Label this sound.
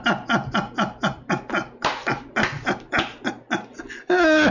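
laughter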